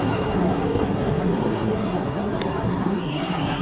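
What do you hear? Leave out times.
R160 subway train rumbling steadily as it pulls away down the tunnel.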